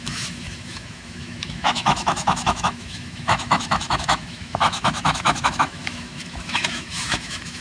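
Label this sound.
scratch-off ticket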